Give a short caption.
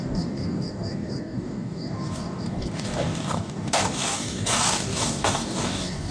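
Insects chirping in a steady pulsing rhythm.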